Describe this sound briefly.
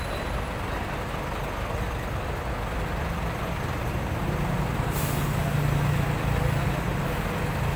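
Slow heavy road traffic passing close by.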